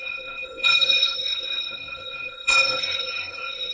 old clock bell
Antique clock bell. Recorded with edirol R-09 and external OKM stereo mic.